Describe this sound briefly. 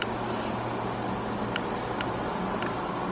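Steady room hum and hiss.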